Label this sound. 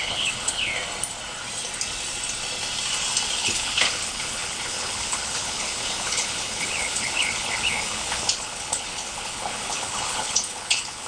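deep frying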